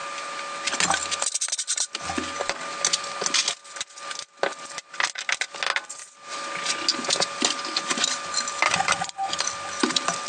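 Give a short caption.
Plastic T-Lock tile-leveling clips and wedges clicking and clattering as they are handled and set on porcelain floor tile: many short, sharp clicks in irregular runs. A faint steady hum sits underneath.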